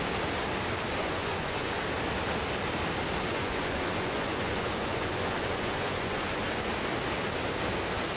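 Stormy ocean surf breaking on a beach: a steady, unbroken rushing noise of white water, with no single wave crash standing out.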